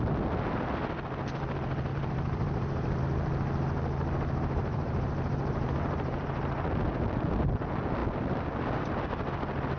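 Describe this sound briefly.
Helicopter in flight: a steady drone of rotor and engine with wind rush.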